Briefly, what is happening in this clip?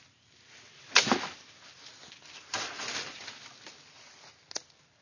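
A sword blade hacking at a leafy tree branch.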